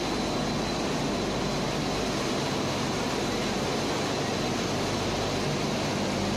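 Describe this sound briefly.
2D snack pellet extrusion production line running: a loud, steady machine drone from its motors, with a low hum and a thin steady high-pitched whine.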